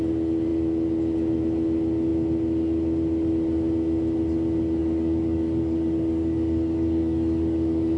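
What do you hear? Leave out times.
Jet airliner cabin noise shortly after takeoff: the engines' steady drone with a strong constant hum over a low rumble, heard from inside the cabin.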